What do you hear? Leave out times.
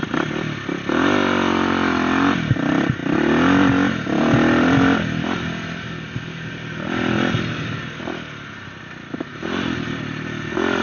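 Kawasaki dirt bike engine running under load off-road, the throttle opening and closing so the pitch climbs and falls.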